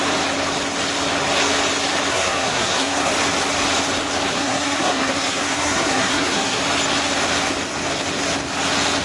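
Crawler bulldozers' diesel engines running steadily under load as the blades push soil, a constant engine drone with a steady hum over it.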